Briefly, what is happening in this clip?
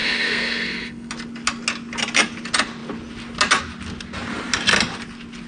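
Scattered metallic clicks, clinks and knocks of aluminium plates, steel gear rack sections and screws being handled and fitted on a steel workbench.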